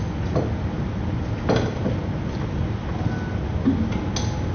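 A few light clinks and knocks, about five in all, as small glass vases and decoration pieces are handled and set down on a tabletop, over a steady low background hum.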